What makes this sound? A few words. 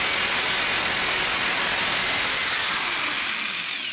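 power tool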